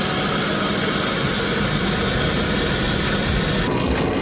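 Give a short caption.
Water pouring from an electric kettle into a pressure cooker pot of beef bones.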